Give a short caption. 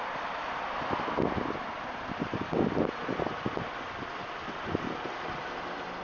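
Steady outdoor background noise.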